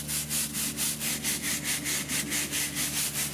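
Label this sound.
scrub brush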